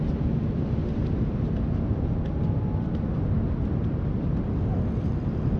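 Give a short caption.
Steady wind rumbling on the microphone over the wash of ocean surf.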